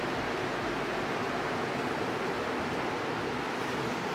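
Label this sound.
subway train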